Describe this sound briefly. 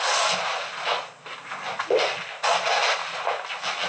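Paint being scraped and brushed across a canvas in a series of separate rubbing strokes.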